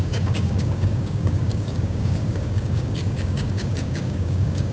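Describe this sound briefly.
Barbed felting needle jabbing into coarse, wiry wool.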